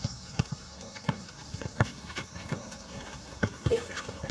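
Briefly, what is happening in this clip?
A basketball bouncing and dribbling on an outdoor asphalt court, with scattered knocks throughout, and players shouting.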